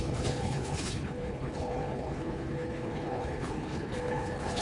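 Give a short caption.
Passenger train running along the track, heard from inside the carriage.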